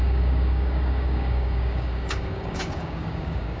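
Low, steady rumble of a bus engine that fades out about two and a half seconds in, with two sharp clicks around then.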